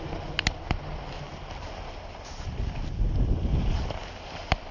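Wind buffeting the microphone of a skier's camera while skiing downhill, over the hiss of skis sliding on packed snow, with a few sharp clicks.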